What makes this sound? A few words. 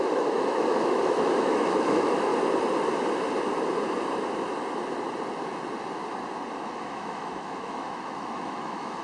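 ocean surf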